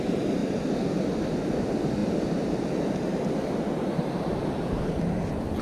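Steady rushing noise of wind buffeting the microphone over the river's moving water, with a faint click near the end.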